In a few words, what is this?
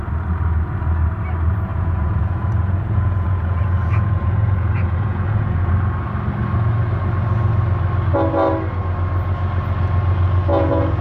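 freight train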